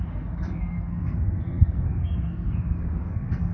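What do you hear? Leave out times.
Birds calling at intervals, short chirps over a steady low rumble.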